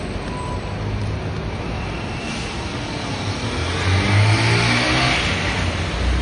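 City street traffic with a steady engine drone; about three and a half seconds in, one vehicle accelerates past, its engine pitch rising.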